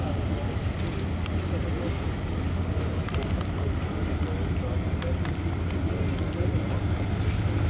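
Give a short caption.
Engine of a grey military patrol boat running steadily at close range, a low hum, with people's voices talking over it.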